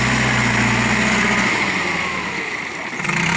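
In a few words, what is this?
backhoe loader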